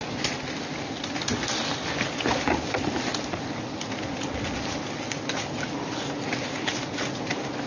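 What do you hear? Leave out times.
Swarm of wild honeybees humming steadily around their nest.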